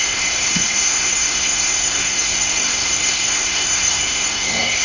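Electric nail drill (e-file) running at about 15,000 rpm, its bit working the cuticle area of a fingernail, a steady high whine.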